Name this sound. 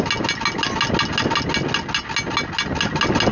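wind noisemaker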